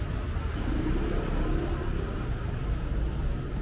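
City street ambience: a steady low rumble, with faint voices in the background about a second in.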